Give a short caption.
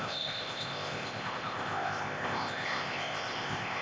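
Basketballs bouncing on a hardwood court in a large hall, over a steady din of many voices, with short high squeaks scattered through.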